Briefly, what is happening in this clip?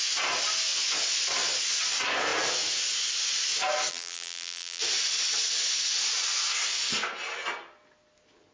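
Plasma cutter torch cutting through steel plate: a steady, loud hiss from the arc, broken by a few brief dropouts.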